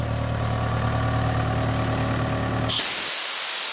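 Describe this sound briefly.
Diesel engine of a towable Rotair D185T41 air compressor running steadily at idle.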